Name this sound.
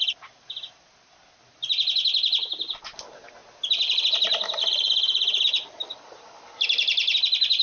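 greenfinch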